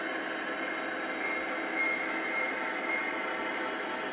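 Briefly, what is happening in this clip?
Model diesel locomotives' onboard sound systems playing a steady engine drone through small speakers, with a few held tones over a noisy rumble and no deep bass.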